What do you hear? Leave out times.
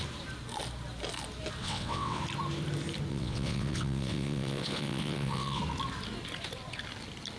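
Close-up eating sounds: chewing and crunching of Thai fish-sauce fried pork, with sharp irregular crunchy clicks.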